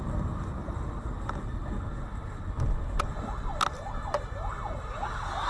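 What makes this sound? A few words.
siren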